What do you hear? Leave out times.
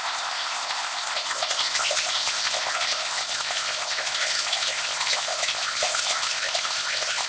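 Water trickling and pattering as many thin streams fall from holes in a bamboo pipe into a shallow pond. It runs steadily.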